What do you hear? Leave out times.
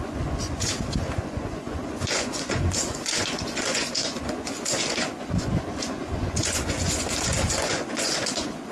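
Plastic balls rattling and rolling in the tracks of a cat's tower-of-tracks toy as kittens bat at them.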